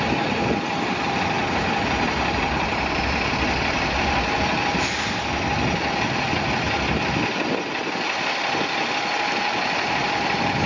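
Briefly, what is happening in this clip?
2012 New Flyer XD60 articulated bus idling at a stop.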